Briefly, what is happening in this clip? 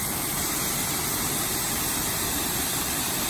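Water pouring over a low concrete mill-dam spillway.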